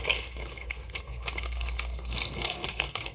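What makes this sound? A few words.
face mask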